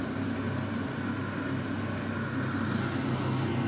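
Induction hob running under a stainless-steel pot of soup on a medium setting: a steady low hum with a rushing noise over it.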